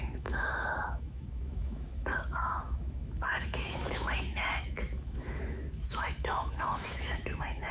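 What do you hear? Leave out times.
A woman whispering close to the microphone in short, breathy phrases, over a low steady hum.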